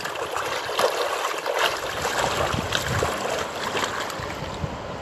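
Shallow river water running over stones, with a landed chinook salmon splashing at the water's edge a few times.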